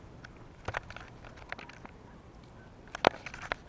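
Handling noise of a camera held close: scattered clicks and knocks as it is gripped and moved, the loudest about three seconds in.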